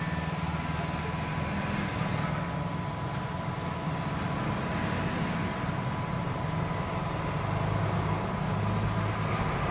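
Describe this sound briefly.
Road traffic, vehicle engines running and passing.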